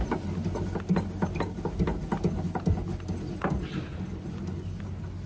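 Car jack being lowered by turning its bent crank handle and extension rod: rhythmic clicking and squeaking, about four times a second.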